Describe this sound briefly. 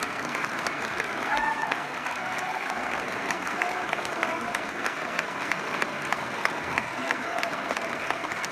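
Audience applauding steadily without a break, with a few voices heard over the clapping.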